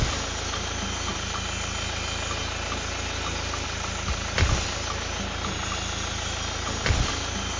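Steady engine-like drone of a mini tractor running with its spinning disc attachment, broken by three short knocks.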